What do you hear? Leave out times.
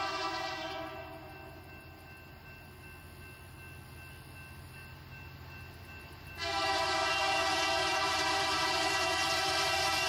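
Horn of a BNSF GP39-2 diesel locomotive sounding the grade-crossing signal.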